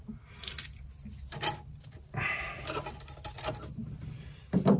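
Small metal clicks and clinks as the fuel injector's hold-down bracket and nearby parts are handled by hand on the cylinder head, with a short scrape about halfway through and a duller knock near the end.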